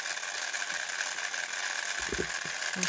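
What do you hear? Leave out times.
Battery-powered toy train engines' motors and plastic gears whirring steadily while the engines strain against each other in a pushing contest.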